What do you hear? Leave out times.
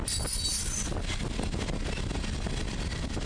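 Loaded coal hopper cars rolling past close by, a steady heavy rolling noise of steel wheels on rail, with wind buffeting the microphone.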